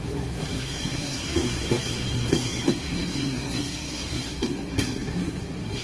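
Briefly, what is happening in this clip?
Double-deck electric suburban train pulling out.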